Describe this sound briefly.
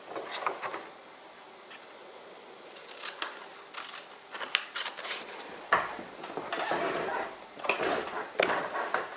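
Hands folding and handling small pieces of printed book paper.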